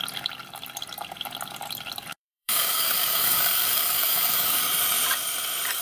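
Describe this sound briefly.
Boiler blowdown valve on a 5-inch gauge live-steam locomotive blowing boiler water out at about 30 psi into a container.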